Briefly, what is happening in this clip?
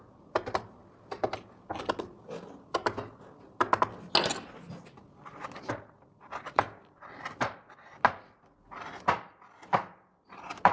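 Hand-pushed wood-carving gouge cutting into a wooden bead molding.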